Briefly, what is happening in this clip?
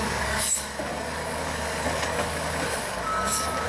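Diesel engine of a Werklust wheel loader working a grass silage clamp, its revs rising and falling as it drives and pushes the grass. A reversing alarm beeps in short spells, and there are occasional sharp knocks.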